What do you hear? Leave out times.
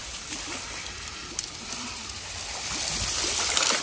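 Water sloshing and gurgling as spearfishermen in wetsuits slip into and move through a narrow, grassy channel, with scattered small splashes.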